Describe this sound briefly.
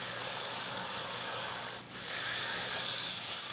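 A man breathing slowly and deeply, with two long hissing breaths.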